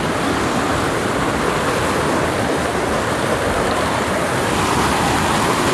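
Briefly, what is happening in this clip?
Water rushing steadily down a shallow cascade over rock slabs, an even, continuous rush with no breaks.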